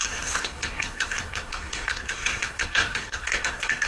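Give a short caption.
Metal spoon beating eggs in a plastic bowl.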